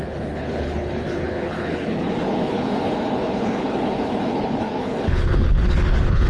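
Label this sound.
wind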